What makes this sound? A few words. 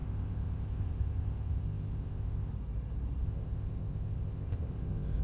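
car interior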